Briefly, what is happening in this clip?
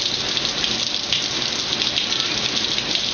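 Steady rain falling on hard outdoor surfaces, a dense, even hiss of drops with no let-up.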